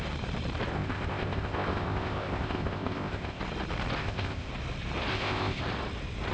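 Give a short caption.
Motorcycle riding along a road: engine running under a steady rush of wind on the microphone.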